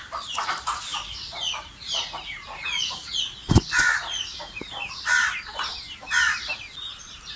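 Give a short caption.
A flock of chickens clucking and calling.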